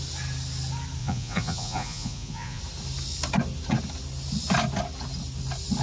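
Pliers clicking and scraping against seized bolts at the carburettor of a 1980 Ford F100, which do not loosen; a scatter of short metallic clicks, the sharpest about three and a half seconds in.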